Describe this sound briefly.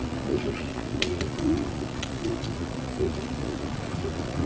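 A fulvous-breasted woodpecker tapping its bill on a branch.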